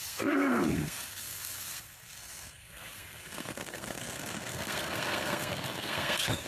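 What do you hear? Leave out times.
Hand-held 'Happiness' firework fountain going off: a hiss.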